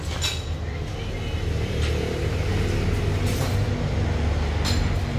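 A steady low hum with a few sharp clicks as a Makita impact driver is handled and its trigger pulled. The motor never starts: the tool is dead.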